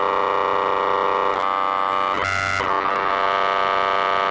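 Software sampler effect (Beatchop in Reason) retriggering very short slices of an audio track at a high step rate, giving a steady, glitchy, buzzing drone. Its tone shifts around one and a half seconds in and changes briefly a little later before settling back.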